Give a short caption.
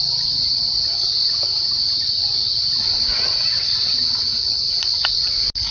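Insects chirring in one steady, unbroken high drone.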